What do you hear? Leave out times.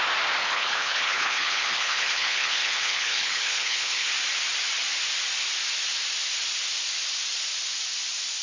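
Audio test signal: a band of noise rising steadily in pitch from deep bass to the highest treble, at an even loudness in both the left and right channels. It is used to check stereo width: the sound should stay distinct at the left and right speakers and the width should not change.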